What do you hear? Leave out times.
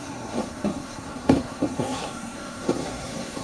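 Handling noises: a series of knocks and bumps as a radio-controlled model airplane is rolled over on a towel-covered bench and the camera is set down beside it. Under them runs a steady electrical hum.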